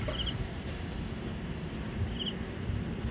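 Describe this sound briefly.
Outdoor ambience.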